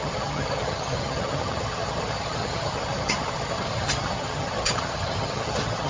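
Machete chopping at a thin woody stalk: three sharp strikes about a second apart around the middle, with a fainter fourth after them, over a steady background hiss.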